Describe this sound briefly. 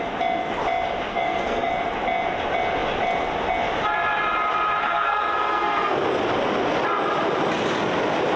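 Japanese level-crossing alarm ringing in rapid, even strokes.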